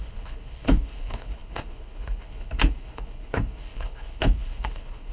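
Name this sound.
trading cards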